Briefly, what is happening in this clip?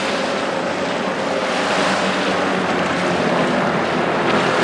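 Wind rushing on the microphone over the distant, steady drone of propeller aircraft engines flying overhead.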